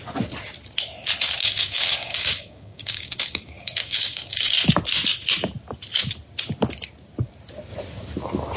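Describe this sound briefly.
Fidget toys handled close up: several bursts of crackly, crinkly squeezing.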